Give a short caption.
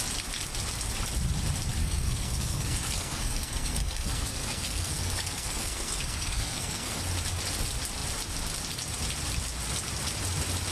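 Steady rain falling on trees, grass and pavement: a dense, even hiss with an uneven low rumble underneath.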